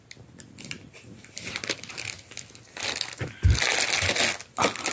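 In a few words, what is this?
plastic bag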